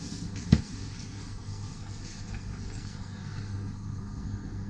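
A low steady hum, with one sharp knock just under a second in.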